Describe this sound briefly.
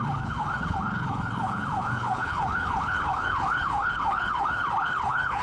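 Police car sirens.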